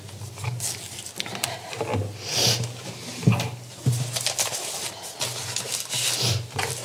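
Papers and clothing rustling with light knocks, picked up close by a lectern microphone, and scattered footsteps.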